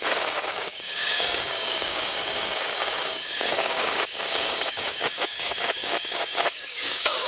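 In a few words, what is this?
angle grinder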